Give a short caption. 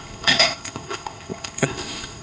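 Person chewing a mouthful of vegetable soup.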